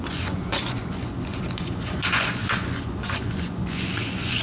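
Loose sheets of paper being handled and pressed into a handmade journal: a few soft, separate rustles and taps, then a longer brushing rustle near the end.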